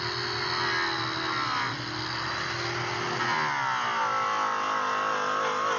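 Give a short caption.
Makita electric polisher running with its pad on an aluminum truck wheel, giving the rim a finish-stage polish.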